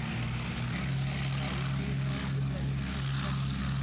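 Bristol Mercury radial piston engine of a propeller aircraft running steadily, a single held pitch that grows louder about a second in.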